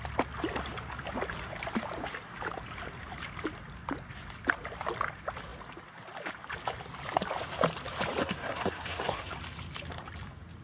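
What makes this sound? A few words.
dog splashing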